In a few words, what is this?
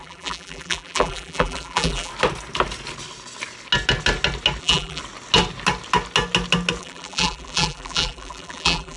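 meat chopper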